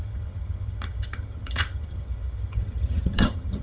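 Light clicks and taps of 3D-printed plastic parts and a screwdriver being handled on a work table: a few faint clicks in the first two seconds, then a sharper click about three and a half seconds in, over a low bumping of the table.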